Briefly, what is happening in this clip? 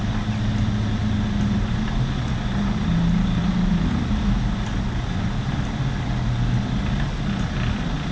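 Lendrum spinning wheel running fast on its small high-speed flyer: a steady whirring hum with a slowly wavering low pitch, and a few faint light clicks now and then.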